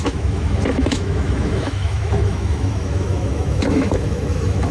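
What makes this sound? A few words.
kitchen sink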